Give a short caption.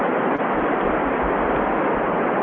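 Steady hiss of radio static from the ground station's amateur-radio receiver with no station coming through.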